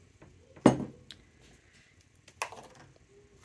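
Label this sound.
glass jar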